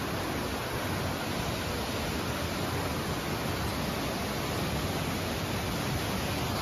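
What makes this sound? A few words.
waterfall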